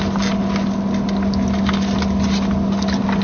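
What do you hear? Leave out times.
Eating sounds: salad being chewed and crunched, with many small irregular clicks and taps of plastic forks against foam takeout containers, over a steady low hum.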